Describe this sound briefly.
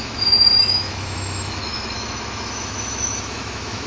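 Cabin noise aboard a moving Alexander ALX400 double-decker bus: a steady engine and road drone.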